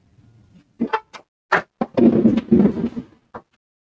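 Front door being unlocked and opened: a few sharp clicks of the lock and handle about a second in, then a second of softer, noisier sound as the door swings open, and one more click near the end. All of it faint.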